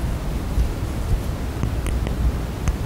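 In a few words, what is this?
clicks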